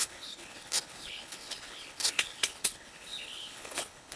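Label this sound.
wood fire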